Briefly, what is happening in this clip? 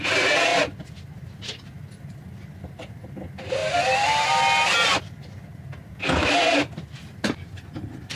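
Cordless drill driving screws into wood in about ten short runs. Its motor whine rises as it spins up on some runs, and there are quiet gaps between them.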